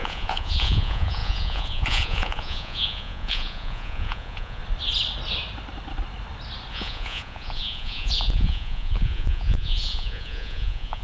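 Outdoor handheld ambience: low, uneven wind rumble on the microphone with scattered footsteps and knocks, and short bird chirps now and then.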